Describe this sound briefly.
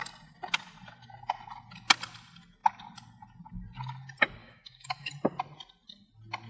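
Handling noise from assembly work: irregular clicks, taps and clinks of small tools and metal parts against a clear plastic bottle, with stretches of softer rubbing and scraping between them.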